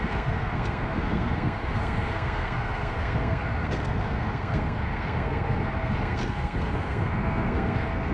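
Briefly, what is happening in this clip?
Wind rushing steadily over the microphone of a camera on a road bicycle being raced, with tyre and bike noise underneath.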